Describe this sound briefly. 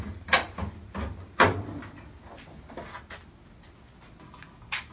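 Clanks and knocks of a 1985 Ford Mustang GT's hood being released, raised and propped open. A string of separate sharp metallic knocks.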